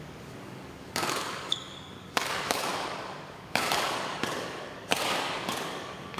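Badminton rackets hitting a shuttlecock in a doubles rally: a string of sharp smacks, about one every half second to second, each ringing briefly in the hall. A brief high squeak, likely a shoe on the court, about one and a half seconds in.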